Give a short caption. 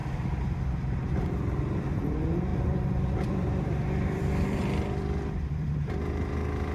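Fox-body Mustang GT's 5.0 V8, with a BBK off-road H-pipe and Magnaflow cat-back exhaust, pulling hard through the gears, heard from inside the open car.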